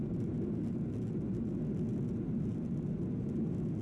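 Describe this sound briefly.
Steady low rumble of a Boeing 737-800's CFM56 jet engines and rushing airflow, heard from inside the passenger cabin in flight.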